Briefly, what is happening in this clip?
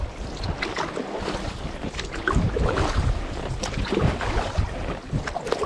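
Water splashing and lapping around a kayak being paddled, with wind rumbling on the microphone.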